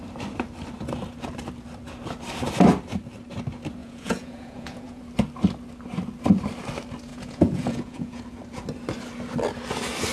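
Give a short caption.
A toddler moving about and handling things.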